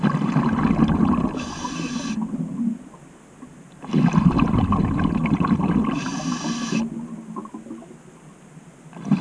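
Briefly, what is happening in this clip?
A scuba diver breathing through a regulator underwater.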